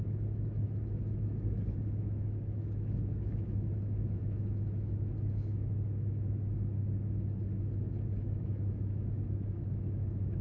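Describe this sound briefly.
Semi truck's diesel engine droning steadily with road noise at highway speed, heard from inside the cab.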